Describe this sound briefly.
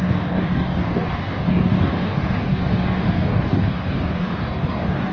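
Steady low drone of a large car ferry's diesel engines as it manoeuvres toward the dock, with wind buffeting the microphone.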